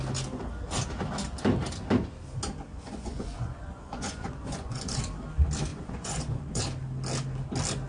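Socket ratchet clicking in short runs as 10mm bolts are undone, with two louder knocks about one and a half seconds in.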